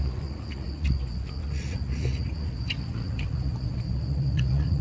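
Crickets chirring steadily at night, with a few light clicks of a spoon against a plate and a soft knock about a second in.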